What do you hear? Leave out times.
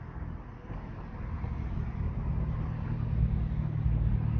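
A car driving past on the street.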